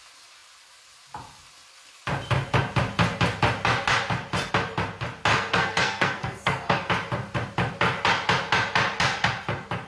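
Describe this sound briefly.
Kitchen knife on a wooden cutting board cutting veal shank meat.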